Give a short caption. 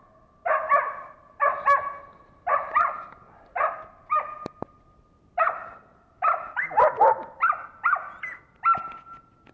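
Hunting laika barking at a marten lodged in a tree.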